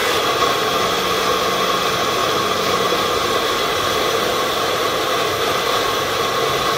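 Facial steamer running with a steady hiss, steaming the skin under an enzyme mask to open the pores.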